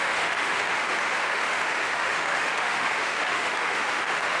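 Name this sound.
audience applause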